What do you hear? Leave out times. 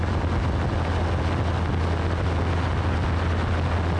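Single-seat FlightStar ultralight's engine and propeller running steadily in flight: a constant low drone under a steady hiss, with no change in power.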